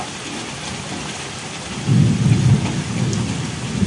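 Steady rain falling, with scattered drips. About halfway through, a deep low rumble of thunder rolls in suddenly and keeps rumbling.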